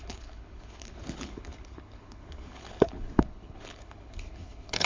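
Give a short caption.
Plastic snack bag of fried shrimp-salt rice crackers crinkling as it is handled and opened.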